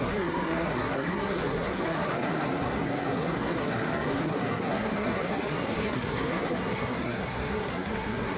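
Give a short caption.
R32 subway train pulling out of the station, its wheels and motors on the rails making a steady, heavy rumble.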